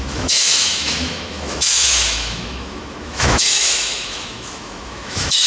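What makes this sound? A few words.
martial arts uniform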